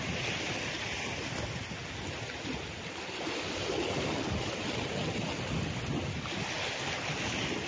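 Wind buffeting the microphone over the steady wash of surf on the rocks.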